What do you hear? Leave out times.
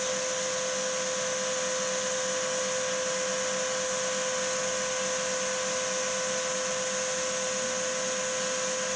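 Steady machine hum with a constant whine, unchanging throughout.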